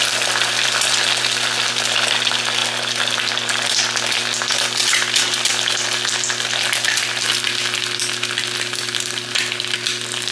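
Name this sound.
frying egg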